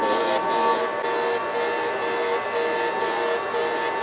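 Brown & Sharpe 618 Micromaster surface grinder's wheel grinding cast iron under flood coolant. It makes a steady high whine that drops out briefly about three times a second.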